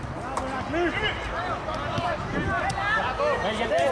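Several footballers shouting and calling to one another during play, their voices overlapping, with a few short knocks among them.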